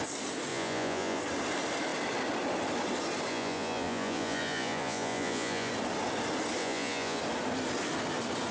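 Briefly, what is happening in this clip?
Double-stack intermodal freight train's well cars rolling past close by at speed: a loud, steady rush of steel wheels on rail, with a wheel click over the track now and then.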